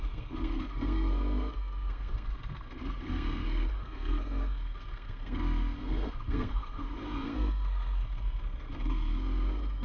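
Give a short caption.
Off-road motorcycle engine revving in repeated short bursts, its pitch climbing and dropping again and again, with frequent knocks and clatter from the bike working over rough ground and a heavy low rumble underneath.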